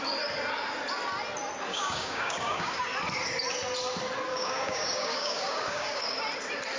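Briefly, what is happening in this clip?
Basketball dribbled on a hardwood gym floor during live play, with indistinct voices of players and spectators throughout, echoing in a large gym.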